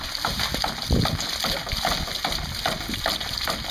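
Homemade PVC hydraulic ram pump cycling on its own: its waste valve clacks shut in a steady rhythm, a little over two strokes a second, with water spurting and splashing out of the valve between strokes.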